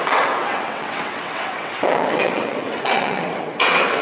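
Four sharp knocks of ice stocks striking the court and each other, each ringing on in the reverberant hall.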